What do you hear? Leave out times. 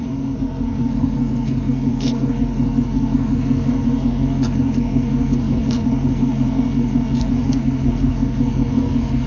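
A Dodge Charger's 5.7 Hemi V8 idling steadily, heard close to the tailpipe, with a smoky exhaust as a Seafoam treatment burns off.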